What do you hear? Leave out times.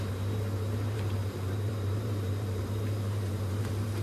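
Steak mince and onion frying in a pan and being stirred with a silicone spatula: faint sizzling with a few light scrapes and taps, over a steady low hum.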